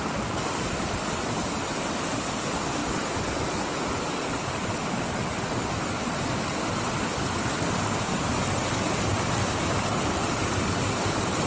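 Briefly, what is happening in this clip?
Shallow river water rushing over rock ledges at a small waterfall, a steady, even rush of whitewater.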